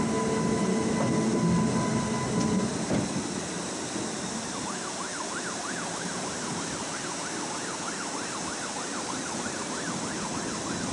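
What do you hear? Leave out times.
A tram running along its track.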